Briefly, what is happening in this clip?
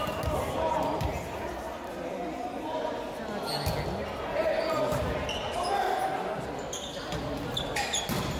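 A volleyball rally on a hardwood gym court: players' voices calling and shouting, with several sharp smacks of the ball being struck.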